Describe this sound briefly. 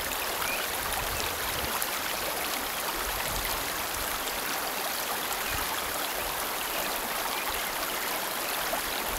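Steady rush of flowing water, like a stream, with a few soft low bumps now and then.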